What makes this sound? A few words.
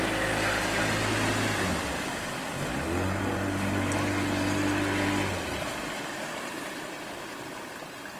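outboard motor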